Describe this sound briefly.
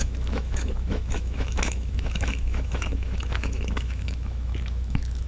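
Close, crisp biting and chewing of a pink Roppongi Palette sandwich biscuit, with irregular crunches and mouth sounds throughout.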